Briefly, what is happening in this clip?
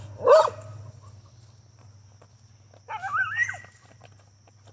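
Carolina dogs barking in short volleys, excited at a chipmunk hidden in a burrow under a tree that they are digging at.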